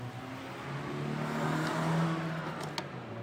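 A motor vehicle passing by: its engine hum and road noise swell to a peak a little past halfway and fade again. A sharp click about two and a half seconds in.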